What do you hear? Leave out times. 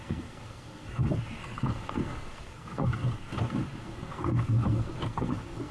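Choppy seawater slapping and knocking against a plastic fishing kayak's hull, heard through the kayak-mounted camera as irregular low thumps over a wash of water.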